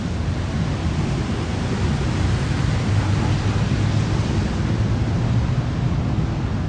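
Steady outdoor wind noise rushing over the microphone, with a low rumble underneath.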